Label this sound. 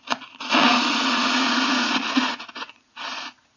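tube radio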